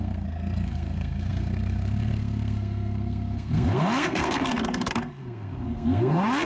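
Lamborghini Huracán's V10 engine idling steadily, then revved twice: a sharp rise in pitch about three and a half seconds in that drops back to idle, and a second rev near the end.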